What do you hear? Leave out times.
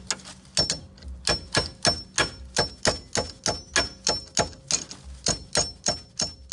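Hammer striking a steel wrench held against a steering rack bushing, driving the old press-fitted bushing out of the rack mount.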